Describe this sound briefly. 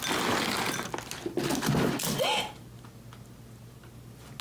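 A ceramic bowl set down on a wooden tabletop with a knock.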